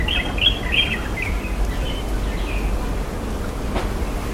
Fangliou Rd., Fangyuan Township - All kinds of poultry
Birds singing, Chicken sounds, Turkey calls, Zoom H6
Fangyuan Township, Changhua County, Taiwan, 6 January, ~17:00